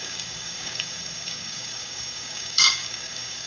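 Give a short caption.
Battered bitter melon pieces frying in oil in a pan: a steady sizzle with small scattered crackles.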